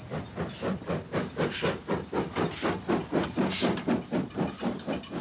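A 0-4-0 industrial steam locomotive working close by: quick, even exhaust chuffs, about five a second, over hissing steam.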